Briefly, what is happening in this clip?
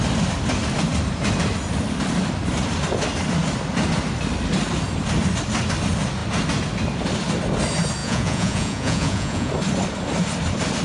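Norfolk Southern autorack freight cars rolling past over a railroad diamond crossing, their wheels clacking over the rail joints in a steady train rumble.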